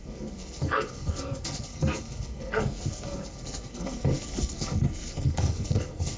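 Dutch shepherd puppies yapping and whining in a string of short sharp sounds, several with a high pitched cry, as they squabble over a cardboard box and scrabble against it.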